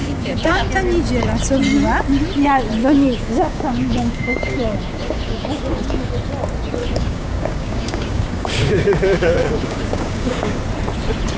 Rynek Kosciuszki, Bialystok, Poland - main square ambience 2